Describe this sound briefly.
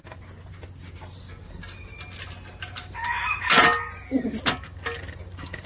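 Wooden spatula clicking and scraping against a steel wok of simmering fish.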